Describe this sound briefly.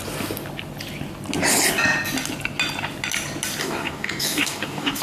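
Cutlery clinking and scraping against dishes: a string of small clicks.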